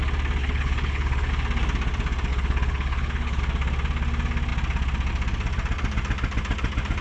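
Hattat 4x4 tractor's diesel engine running steadily, a rapid even beat of firing pulses with a deep low rumble.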